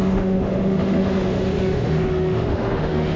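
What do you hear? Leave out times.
Small outboard motors on racing aluminium jon boats running flat out at a steady pitch, with water spray and wind rushing past the hull.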